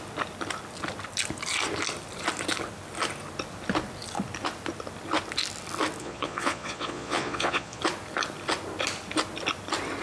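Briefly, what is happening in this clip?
A person biting and chewing crunchy food, a steady run of irregular short crunches.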